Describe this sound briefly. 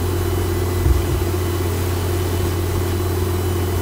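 A steady low hum with faint hiss underneath, unchanging.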